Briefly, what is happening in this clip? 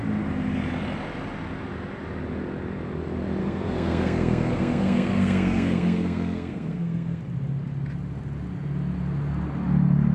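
Road traffic: motor vehicles, cars and motorbikes among them, passing one after another, each engine swelling and fading.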